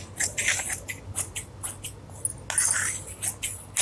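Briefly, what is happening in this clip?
Large dressmaking shears cutting through suit fabric.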